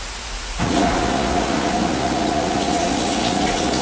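Titan TN-1541S industrial sewing machine starting up about a second in and then stitching at an even pace: a faint steady hum with a steady tone over it.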